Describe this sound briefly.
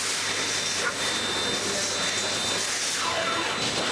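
CNC machining center milling a metal block under flood coolant: a steady hiss of coolant spray and cutting, with a steady high machine whine.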